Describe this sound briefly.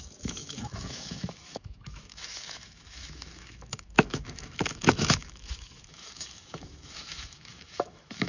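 Bunches of fresh parsley and dill rustling and crinkling as they are handled.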